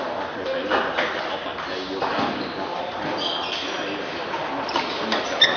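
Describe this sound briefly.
Table-tennis balls clicking off bats and tables in quick rallies.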